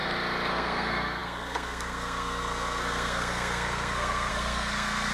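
A small engine running steadily at an even, idling speed.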